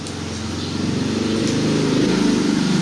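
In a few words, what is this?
vehicle engine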